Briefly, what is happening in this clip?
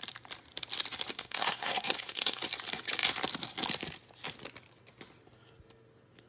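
Foil wrapper of a 2017-18 Donruss Optic basketball card pack crinkling and tearing as it is ripped open by hand.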